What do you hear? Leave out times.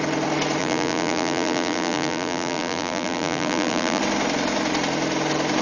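Early-1960s Mitsubishi MAZ4 all-metal sewing machine running steadily under its electric motor, the needle stitching decorative rows through cloth with a constant motor hum and mechanical clatter. The speed eases slightly a few times.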